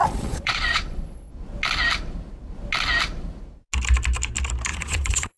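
Camera shutter clicks: three single shutter sounds about a second apart, then a rapid burst of shutter clicks lasting about a second and a half that cuts off abruptly.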